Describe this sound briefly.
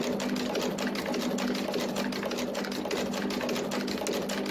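Box chain making machine running at speed: a rapid, even clatter of its forming tools over a steady low hum.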